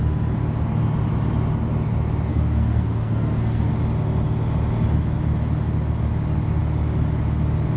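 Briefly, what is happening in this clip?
Steady cabin drone of a Piper Dakota's single piston engine and propeller in cruise flight: a loud, even low hum.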